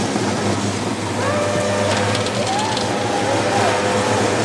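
Distant voices shouting in long, drawn-out calls, starting about one and a half seconds in, over a steady low hum and outdoor noise.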